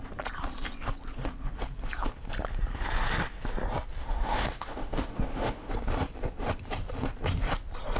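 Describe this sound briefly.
Close-miked biting and crunching of a frozen block of basil-seed ice, with dense crackling bites and chewing throughout.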